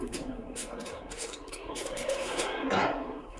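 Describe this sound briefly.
A carrot being peeled by hand at the kitchen sink: light scraping strokes and small clicks, broken by a few louder knocks.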